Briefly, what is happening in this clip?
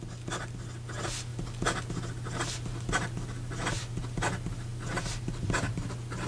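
Fine steel nib of a PenBBS 308 fountain pen scratching across paper in a quick run of short strokes during fast writing, with the ink flowing without trouble. A steady low hum runs underneath.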